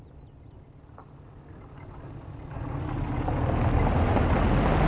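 A car approaching along a dirt road. Its engine and tyre noise rise steadily from about two seconds in.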